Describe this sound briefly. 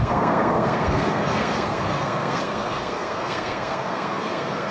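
Boeing 787 jet engines running with a steady noise as the airliner rolls along the runway.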